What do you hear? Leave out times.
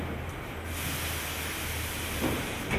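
Automotive stamping press line running.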